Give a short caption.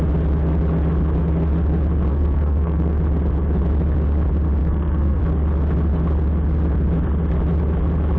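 Motorcycle engine running steadily at cruising speed.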